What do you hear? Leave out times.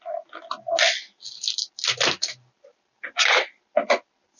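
Clicks and clatter of a clear plastic bead storage box being handled and slid across a table, with scissors set down on it: a string of separate sharp knocks.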